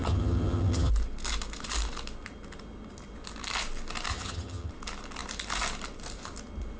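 Foil wrapper of an Upper Deck hockey card pack being torn open and crinkled by hand, in three bursts of crackling. A dull thump of handling comes about a second in.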